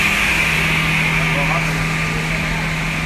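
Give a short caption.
Automatic edge banding machine running steadily as a panel passes through, a constant low motor hum under a higher whine from its cutter and trimming units; it runs very smoothly.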